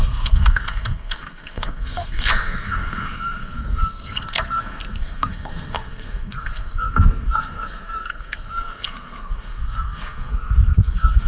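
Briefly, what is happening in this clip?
Rainforest ambience: a steady high-pitched insect buzz, with a rapid pulsing trill and bird calls through most of it. Irregular low rumbles and bumps run underneath.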